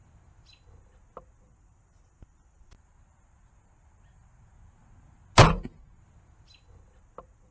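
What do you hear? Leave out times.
Crossbow shot.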